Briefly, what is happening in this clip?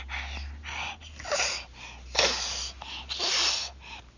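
Baby huffing and snorting close to the microphone.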